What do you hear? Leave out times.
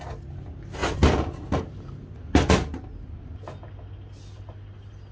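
Metal parts and hand tools clinking and knocking at irregular intervals, with a few sharper metal strikes.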